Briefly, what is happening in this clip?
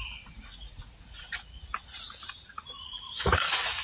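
Asian elephant feeding in forest vegetation.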